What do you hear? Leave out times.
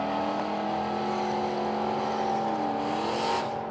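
Ram 1500 pickup's engine at full throttle launching off the drag-strip start and accelerating away down the track. The pitch climbs and drops back at the gear changes.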